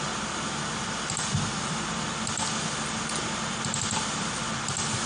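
Computer mouse clicking: scattered single clicks and quick double-clicks.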